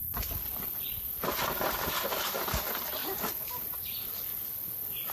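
Leaves and branches rustling and crackling in dense garden vegetation, loudest for a second or two in the middle with a few sharp snaps, while a bird gives a few short chirps.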